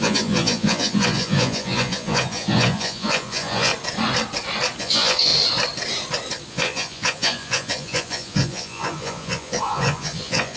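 Hand primer pump on a 1.6 HDi diesel's fuel filter housing being pressed over and over: a faint, irregular series of clicks as fuel is pumped through to bleed air from the fuel system.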